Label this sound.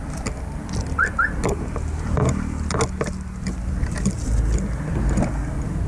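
vehicle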